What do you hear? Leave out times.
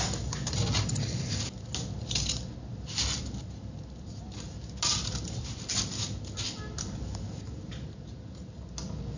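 Irregular clicks, taps and knocks from an HP EliteBook 840 G3 laptop being taken apart by hand: a small screwdriver working the bottom-cover screws, and the plastic and metal case parts and keyboard being lifted, pried and set down. The clicks come in busy clusters with short quiet gaps between them.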